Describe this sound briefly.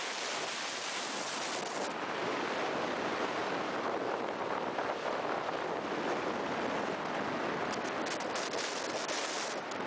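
Steady loud rush of wind and road noise from a Scania G420 truck on the move, heard from its cab.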